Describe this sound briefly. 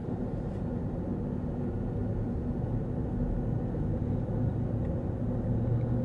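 Steady engine and tyre noise heard inside a moving vehicle's cabin.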